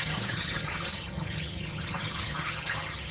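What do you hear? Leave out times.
A motor engine humming under a loud rushing noise.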